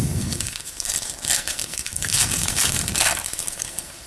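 A foil trading-card pack is torn open and crinkled by hand. A soft handling rustle comes first, then a quiet run of crackles that is strongest between about one and a half and three seconds in.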